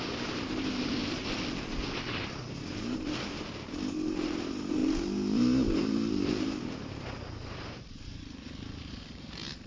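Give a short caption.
Motocross bike engine revving hard with the pitch climbing and falling through the gears.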